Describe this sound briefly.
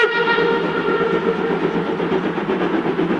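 Steam whistle of class 64 tank locomotive 64 518.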